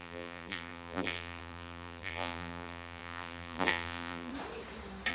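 Metal spatula and spoon scraping and clanking against an aluminium wok as diced pork is stirred, about five sharp, irregular strikes, over a faint frying sizzle.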